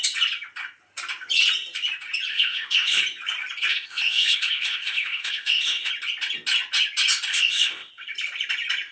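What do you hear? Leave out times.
Several budgerigars chattering and chirping continuously in a busy warble, with occasional short sharp clicks.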